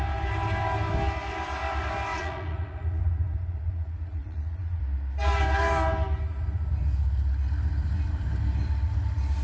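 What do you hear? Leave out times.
Canadian National freight train's diesel locomotives approaching and passing, sounding a multi-note air horn.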